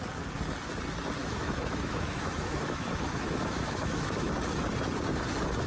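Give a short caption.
Road and traffic noise heard from a moving vehicle on a city street: a steady noise without clear tones that grows gradually louder.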